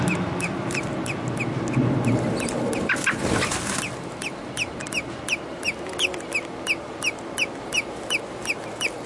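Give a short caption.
Robin calling.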